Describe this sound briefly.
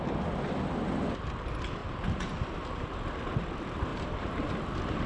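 Steady street-traffic noise with wind buffeting the microphone, heard while riding along a city road among cars and trucks.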